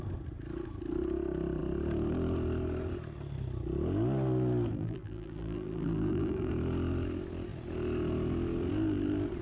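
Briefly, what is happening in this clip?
Dirt bike engine running loud and close while being ridden, its pitch rising and falling again and again with the throttle.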